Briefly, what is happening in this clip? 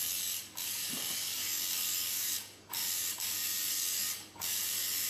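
Electric tattoo machine buzzing steadily as the needle works ink into skin. It stops briefly several times.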